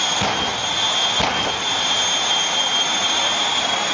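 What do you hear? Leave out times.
Jet engine of a jet-powered truck running with a steady high-pitched whine over a loud rushing roar.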